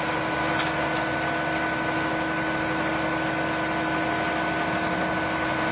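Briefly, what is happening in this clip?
Concrete mixer truck's engine running steadily.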